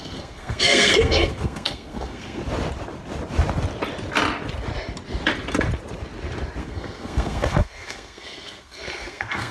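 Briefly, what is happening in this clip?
Muffled rubbing and knocking of fabric against a phone's microphone inside a pocket, with a low rumble.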